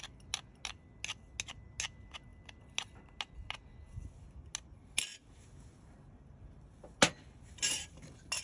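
A pestle striking in a wooden mortar, a quick even run of sharp knocks that thins out and stops about halfway through. Near the end, a louder knock and short scraping clatters as a metal spoon scrapes the mixture out of the mortar.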